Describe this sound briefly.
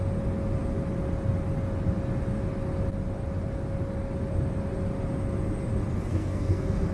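Steady cabin noise of a Cessna Caravan's single turboprop engine and propeller on final approach, heard from inside the cabin: a constant low drone with a steady hum held above it.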